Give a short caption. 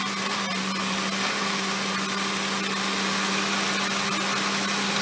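Countertop blender running on a thick, heavy load of guava and a little water.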